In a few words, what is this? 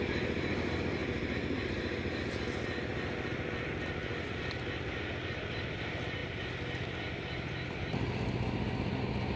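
engine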